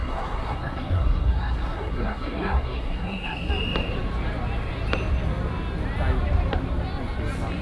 Matsu Pilgrimage Procession, Crowded crowd, Fireworks and firecrackers sound, Traditional temple fair
Miaoli County, Taiwan, 9 March, 09:39